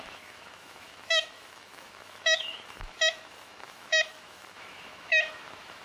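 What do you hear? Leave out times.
Ivory-billed woodpecker giving its repeated 'kent' calls.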